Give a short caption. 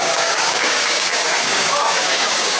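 Steady hiss of background noise filling a gym during a robotics match, with faint distant voices now and then.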